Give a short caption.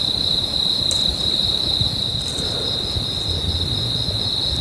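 Crickets chirping: a steady, high-pitched pulsing trill that carries on without a break.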